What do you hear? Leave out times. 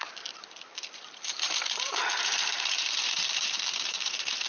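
A few sharp clicks of a clear plastic Plano 3600 tackle-box compartment and hard-plastic lures being picked out.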